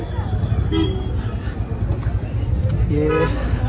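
Vehicle horns sounding briefly over a steady low rumble of idling and passing traffic: a short toot about a second in and a louder, steady-pitched honk near the end.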